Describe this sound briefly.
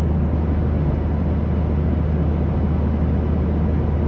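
Airplane cabin noise: the engines and airflow heard from inside the cabin as a steady, loud low rumble. A few faint steady tones sit above it.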